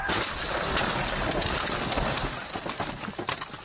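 Car crash heard from inside the cabin: a sudden loud impact shortly after the start, then a long rush of crashing and scraping as the car ploughs into roadside bushes and branches. The noise dies down after a couple of seconds, with scattered cracks and snaps.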